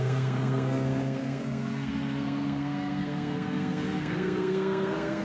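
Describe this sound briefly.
Several race-car engines running hard together on a dirt speedway, each pitch climbing and dropping as the cars accelerate down the straights and lift for the corners.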